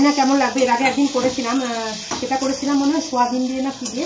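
Food sizzling in a steel pan as it is stirred with a spatula, with a woman's voice over it as the louder sound.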